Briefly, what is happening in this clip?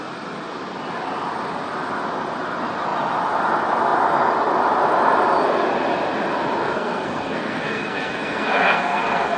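Twin turbofan engines of an Embraer E-Jet on the runway.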